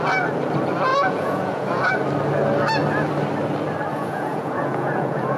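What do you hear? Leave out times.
A flock of geese honking, many calls overlapping without pause.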